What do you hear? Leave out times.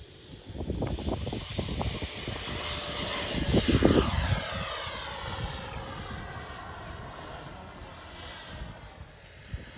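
Radio-controlled model jet taking off and flying past.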